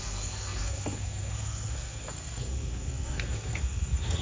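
Steady high insect chorus over a low outdoor rumble, with a few faint light taps.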